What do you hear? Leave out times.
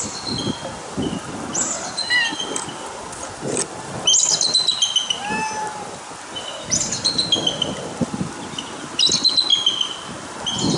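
Bald eagles calling.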